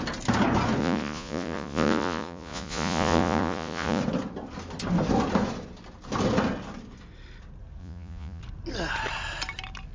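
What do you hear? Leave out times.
Scrap metal pieces being handled and tossed onto a truck.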